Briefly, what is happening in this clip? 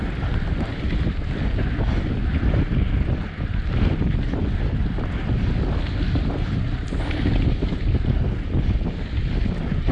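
Steady wind noise buffeting the camera microphone on a bicycle riding at about 32–45 km/h, over the rumble of its tyres on a dirt and gravel forest track.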